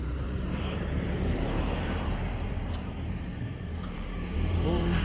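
Street traffic: a car going by, its engine and tyre noise swelling about one to two seconds in over a steady low rumble.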